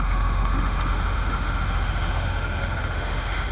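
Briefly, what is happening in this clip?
A large engine running steadily with a deep, even hum.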